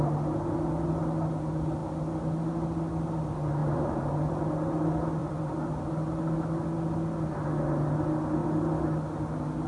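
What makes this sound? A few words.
hum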